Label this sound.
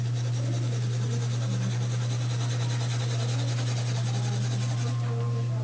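pencil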